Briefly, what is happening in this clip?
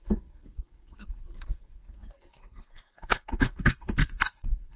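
Small wooden blocks and slats clacking against each other and the plywood bench as they are laid out by hand.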